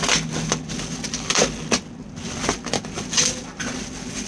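Bubble wrap crinkling and rustling in several short bursts as hands unwrap a candle from it.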